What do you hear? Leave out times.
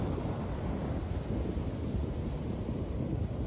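Gulf of Mexico surf breaking close in and washing up a sandy beach in a steady wash of noise, with wind buffeting the microphone.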